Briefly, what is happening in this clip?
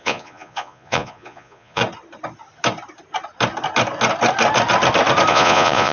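Brother PE770 embroidery machine sewing a placement stitch. A few separate clicks come first.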